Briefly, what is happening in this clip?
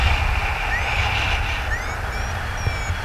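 Wind buffeting a GoPro's microphone in flight under a paraglider: a steady low rumble. Faint short, high chirps and brief beeps come and go over it.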